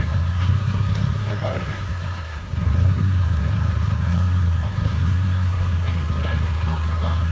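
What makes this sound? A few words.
off-road vehicle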